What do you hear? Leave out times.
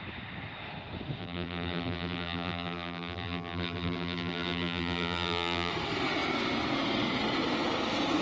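Boeing 737-800 on final approach with landing gear down, passing low overhead.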